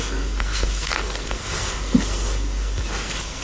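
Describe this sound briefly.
Long fingernails tapping and scratching on a wallet's faux-leather surface: irregular clicks and short scrapes, with a couple of sharper clicks.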